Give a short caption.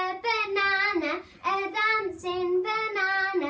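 A young girl singing unaccompanied: a few short, clipped syllables.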